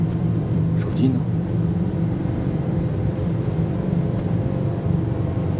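A steady low rumble with indistinct voices in it.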